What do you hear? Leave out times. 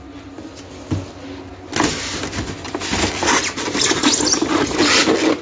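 Styrofoam packing squeaking and rubbing as a portable embroidery machine is worked out of its foam insert.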